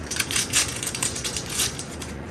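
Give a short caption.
Aluminium foil being handled and crumpled in the fingers.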